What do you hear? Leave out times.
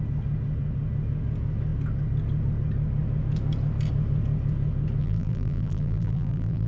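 Boat's outboard motor idling: a steady low rumble with a fast, even pulse, with a few faint light ticks over it.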